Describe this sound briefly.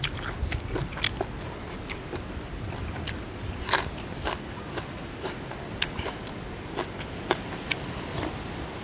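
Close-miked chewing of crunchy golden apple snail salad: wet mouth sounds with scattered sharp crunches and clicks.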